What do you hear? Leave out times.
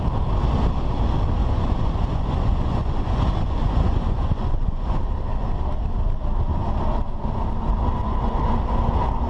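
Cabin sound of a BMW F10 5 Series at speed on a race track: a steady rumble of road and wind noise under the engine.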